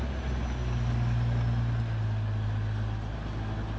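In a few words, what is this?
train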